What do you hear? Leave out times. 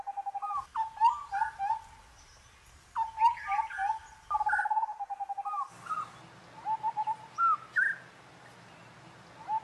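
Indian scimitar babblers calling.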